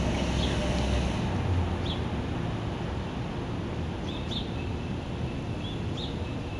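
Outdoor ambience: wind buffeting the microphone with a low rumble, and short bird chirps scattered throughout. A faint steady high tone comes in a little past halfway.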